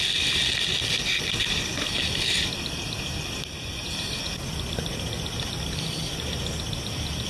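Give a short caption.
Water sloshing and trickling.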